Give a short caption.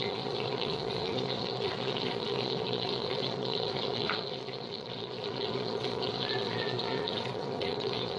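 Potato fries sizzling steadily as they deep-fry in hot oil in a wok on a gas burner, with a steady hum under the sizzle.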